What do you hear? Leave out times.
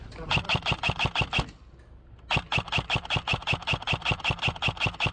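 Airsoft rifle firing three fully automatic bursts of rapid, evenly spaced shots.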